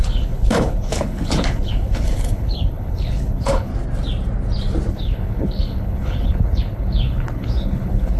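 Dry firewood branches knocking against each other and the cinder blocks as they are handled and laid at the stove, a few sharp knocks in the first half. Small birds chirp repeatedly in the background through the second half.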